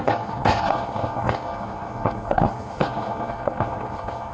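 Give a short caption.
Aerial fireworks shells bursting in an irregular, continuous run of sharp booms and pops over a steady background din.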